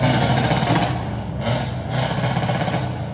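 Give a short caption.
Car engines and exhaust rumbling loudly and steadily as cars roll slowly past.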